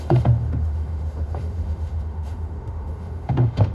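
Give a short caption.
Plastic lid being pressed onto a plastic bin and its locking clips snapped shut: a handful of hollow plastic knocks and clunks.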